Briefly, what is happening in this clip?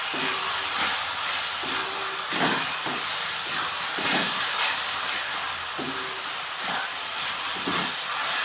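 Onion and coriander masala sizzling in an aluminium kadai, with turmeric just stirred in, while a wooden spatula stirs and scrapes against the pan in short strokes.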